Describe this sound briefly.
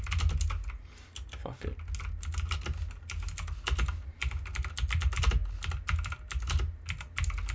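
Typing on a computer keyboard.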